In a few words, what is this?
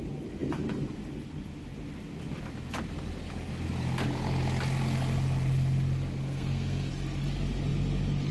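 engine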